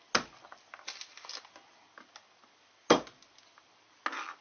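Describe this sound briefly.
Garlic being broken apart, peeled and cut on a plastic cutting board.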